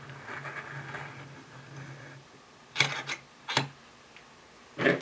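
Handling noise as a microphone capsule is clamped in a small bench vise: a soft scraping, then a few sharp clicks and knocks, three of them loud, as the capsule and vise are handled.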